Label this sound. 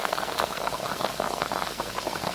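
boiling gravy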